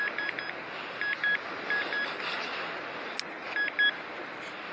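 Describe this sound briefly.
Handheld metal-detecting pinpointer beeping as it is probed through beach sand.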